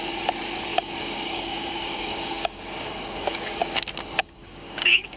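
Steady hum of the sheriff's patrol SUV idling close by, with a few light clicks and a short run of small knocks and rustles about four seconds in.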